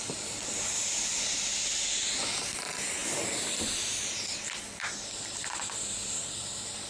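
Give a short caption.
A smartphone's FM radio hissing with static, tuned to a frequency where nothing is transmitting.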